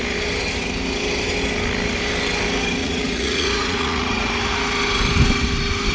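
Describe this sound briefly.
Radio-controlled scale MD 520 helicopter flying, its Aerosound RC sound module playing a steady turbine-like whine over the whirr of the rotors. The sound swells and fades as the model moves nearer and farther away.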